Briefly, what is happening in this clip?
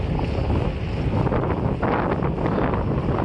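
Steady wind noise rushing over the microphone of a camera carried on a moving bike.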